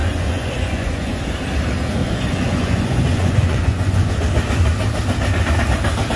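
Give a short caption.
Union Pacific intermodal freight train's trailer-carrying cars running past close by at speed, wheels on the rails.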